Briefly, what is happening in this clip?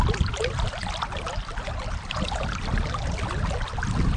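Dunajec river water rushing: a steady, even rush of flowing water with a deep rumble underneath that swells and fades.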